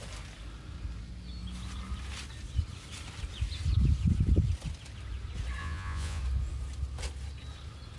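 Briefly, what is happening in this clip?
Chickens clucking in the background, with rustling, scraping and knocks as someone climbs about in a plastic window well.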